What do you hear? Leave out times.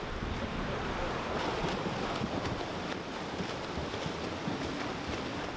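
Swimmers sprinting freestyle: steady splashing and churning water from their strokes.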